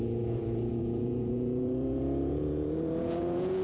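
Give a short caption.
2008 Yamaha R6's inline-four engine through an Akrapovic megaphone exhaust, running at a steady pitch that sags a little.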